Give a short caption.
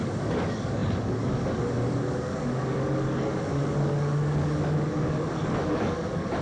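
Eizan Electric Railway train's nose-suspended (tsurikake) traction motors and gears whining as the car pulls away and gathers speed. The hum rises steadily in pitch over wheel and running noise, with a few faint clicks from the rails.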